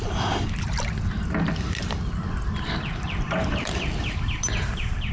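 Light clicks and taps of hands working a circle hook out of a freshwater drum's mouth, over a low steady rumble of water lapping at the edge of the boat ramp.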